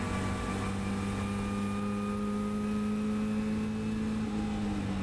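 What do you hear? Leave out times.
Caterham Supersports race car's four-cylinder engine heard from its open cockpit under hard acceleration.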